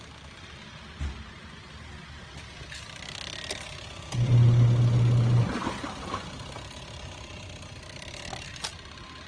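Midea twin-tub washing machine's wash motor giving one low, steady hum of a little over a second, about four seconds in, as it drives the agitator in a wash stroke. Otherwise a low background with a few faint clicks.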